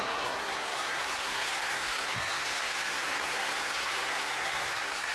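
Studio audience applauding steadily, fading slightly near the end.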